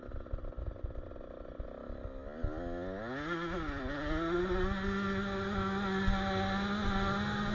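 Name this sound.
dirt bike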